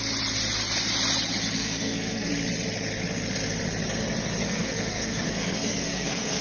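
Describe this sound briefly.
New Holland Kobelco E50.2 mini excavator's diesel engine running steadily under load while its hydraulics work the bucket, digging silt out of a drainage ditch.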